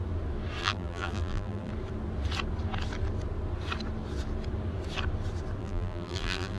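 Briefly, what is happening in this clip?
Euro banknotes rustling and flicking as a hand spreads and shuffles a pile of notes on a table.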